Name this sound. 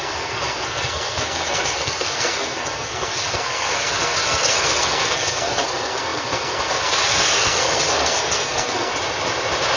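train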